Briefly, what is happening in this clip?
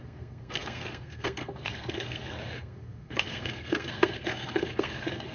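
Small electric motor of a whack-a-mole cat toy whirring and clicking as it pokes feather lures in and out of the box's holes, stopping briefly several times and starting again.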